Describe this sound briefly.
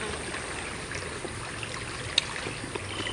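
Steady running water of a small forest stream.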